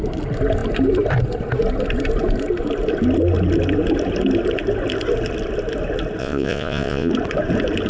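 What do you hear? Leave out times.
Underwater water noise heard through a submerged camera: a muffled, uneven rushing and gurgling of water and bubbles, with many scattered sharp clicks.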